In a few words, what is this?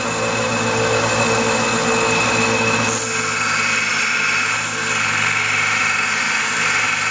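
grinder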